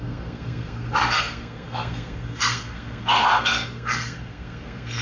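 Ginkgo nut shells being cracked and peeled apart by hand, a series of sharp, irregular clicks and cracks as shell pieces snap off and tick against a stainless steel bowl and the metal nut cracker.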